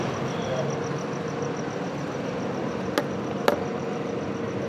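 Steady noise of car traffic and running engines, with a faint high pulsing tone of about five pulses a second. Two sharp clicks come about half a second apart a little after three seconds in.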